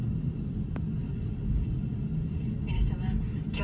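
Steady low rumble of a jetliner's cabin while the plane taxis on the ground after landing, with a single sharp click about a second in. A cabin announcement voice starts near the end.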